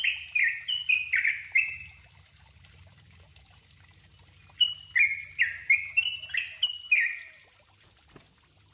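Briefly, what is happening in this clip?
Yellow-vented bulbul singing fast, tightly packed runs of notes. It sings in four bouts.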